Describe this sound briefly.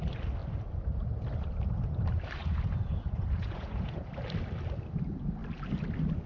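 Wind rumbling on the microphone of a kayak out on open water.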